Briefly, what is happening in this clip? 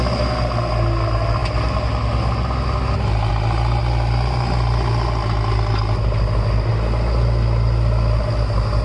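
JCB 3DX backhoe loader's diesel engine running steadily while the backhoe arm digs.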